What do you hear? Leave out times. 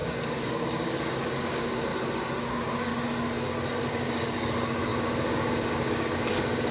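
Toyota 1AZ four-cylinder engine idling steadily, with a strong low steady tone, joined several times by a short high hiss that switches on and off.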